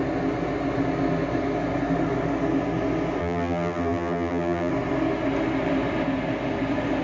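Draft inducer motor of a Goodman 95-plus gas furnace running with a steady hum. This is the start of the ignition sequence after a reset: the inducer runs while the furnace waits for the pressure switch to close.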